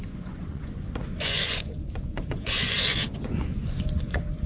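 Fishing reel's line-out clicker buzzing in two short bursts, about one and a half seconds in and again around three seconds, as a hooked fish pulls line off the reel. Low wind rumble on the microphone throughout.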